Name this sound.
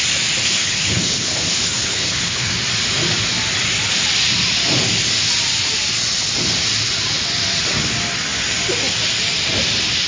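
steam locomotive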